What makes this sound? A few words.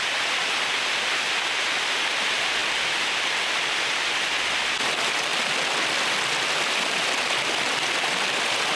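waterfall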